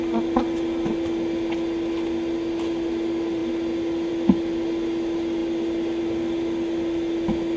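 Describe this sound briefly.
Bee vacuum running steadily: an even motor hum with one strong steady tone and a hiss. It comes on abruptly and has a few faint knocks and clicks over it.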